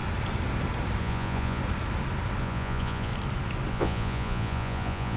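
Steady low rumble of a car idling in stopped traffic, heard from inside the cabin, with a brief tick about three and a half seconds in.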